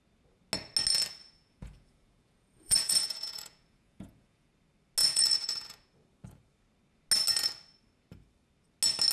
Sound effects > Objects / House appliances
Subject : A beer cam falling over doing the "Eulers disk" effect of just wobbling on the wooden table. Date YMD : 2025 04 06 Location : Saint Assiscle France. Hardware : Zoom H2N, in MS mode. Weather : Processing : Trimmed and Normalized in Audacity.